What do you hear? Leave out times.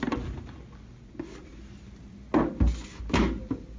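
Fabric rustling as a backpack is opened and rummaged.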